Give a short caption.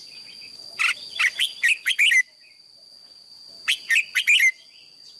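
Red-whiskered bulbul singing.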